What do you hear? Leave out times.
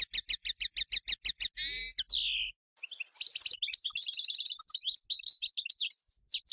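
European goldfinch of the 'Major' race singing.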